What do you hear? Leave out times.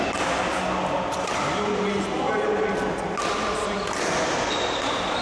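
Echoing sports-hall sounds.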